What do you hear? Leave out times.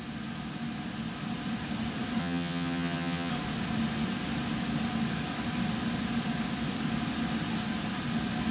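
Steady hum of laboratory ventilation, a fume hood's exhaust fan running, with several constant tones over an even whooshing noise.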